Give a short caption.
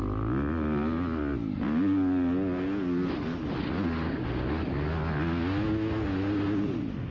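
Dirt bike engine under hard racing throttle, its pitch repeatedly climbing as it revs and falling back as the rider shifts or rolls off for turns.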